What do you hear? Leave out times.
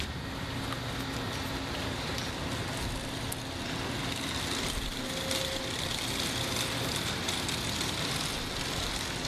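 A steady low mechanical drone with a constant hum, like an engine running nearby.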